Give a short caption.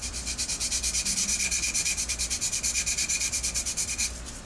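Foam-backed Flory Models sanding stick rubbed rapidly back and forth over a plastic model part, an even, fast scratching.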